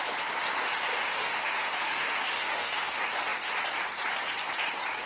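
Audience applauding, a dense patter of many hands clapping that dies away at the very end.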